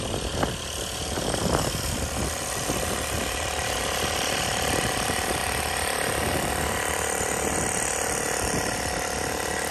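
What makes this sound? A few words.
outboard motor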